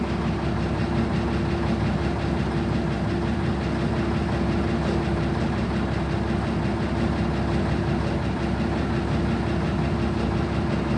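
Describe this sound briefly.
Heavy diesel engine of the piling crane running steadily at constant speed, heard from inside the operator's cab, with a steady drone and no hammer blows.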